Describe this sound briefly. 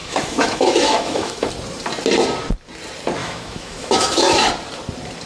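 A perforated steel ladle stirring and scraping soaked puffed rice around a large aluminium pan, in a run of separate wet scraping strokes.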